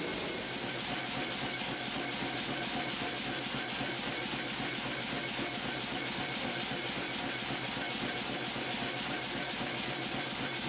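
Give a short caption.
A gas forge's burners running with a steady roar.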